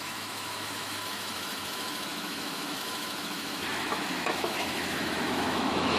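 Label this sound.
car engine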